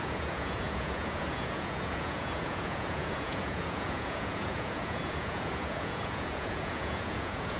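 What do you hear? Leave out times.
Steady rain falling: an even hiss with a few faint ticks now and then.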